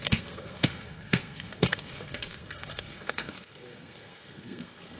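Sharp cracks and crackling as the fibrous leaf sheaths of a coconut palm's crown are broken and pried apart, about two cracks a second for the first three and a half seconds, then quieter rustling.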